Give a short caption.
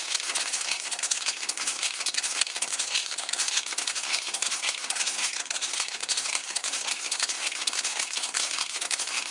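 Monotype composition caster running, casting type from a punched paper ribbon: a fast, steady clatter of many small metallic clicks.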